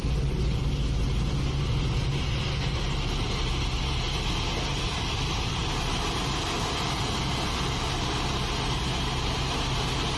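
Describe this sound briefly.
Diesel engine of a Tata Signa 5525.S tipper truck running steadily while its hydraulic hoist slowly raises the tipping body. Crushed stone slides off the tipping body throughout, adding a steady hiss.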